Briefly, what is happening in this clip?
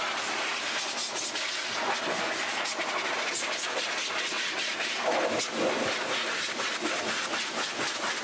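High-velocity pet dryer blowing a steady rush of air through its hose onto a wet dog's coat.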